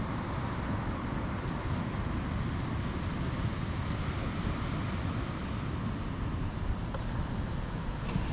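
Steady rushing noise of wind buffeting the microphone, with surf breaking on the beach. A few faint ticks come in the last few seconds.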